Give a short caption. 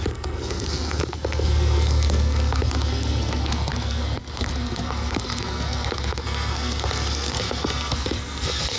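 Heavy rain pelting a flooded street, a dense patter of sharp drop impacts, over water rushing through a gutter storm-drain grate with a steady low rush.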